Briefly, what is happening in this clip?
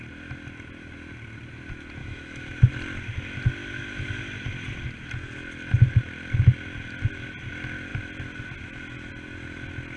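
Dirt bike engine running while riding, its pitch rising and falling with the throttle, heard from a camera mounted on the bike.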